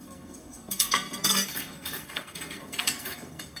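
Metal knife scraping and clinking against a ceramic plate while oil varnish is stirred and mixed: a run of short scrapes and taps starting about a second in.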